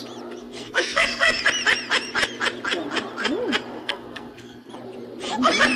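High-pitched laughter in quick repeated bursts, one run starting about a second in and another near the end.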